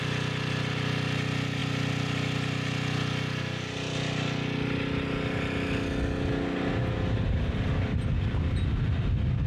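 Electric roll-up side motor on a greenhouse roll-up bar running with a steady hum as it winds the side wall up. Its hum fades about three and a half to five and a half seconds in, and an uneven low buffeting of wind on the microphone takes over, loudest near the end.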